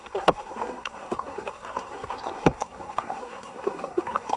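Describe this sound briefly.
Kayak paddling: paddle strokes splashing and water dripping, with many short, irregular clicks and knocks.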